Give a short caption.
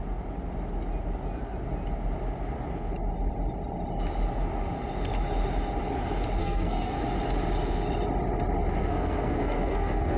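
Empty coal train of diesel locomotives and hopper wagons passing close by. The low rumble of the train grows steadily louder as it nears.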